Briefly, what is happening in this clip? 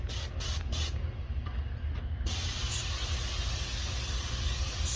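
Graco airless paint sprayer hissing as its gun atomizes paint through a 310 fine-finish tip.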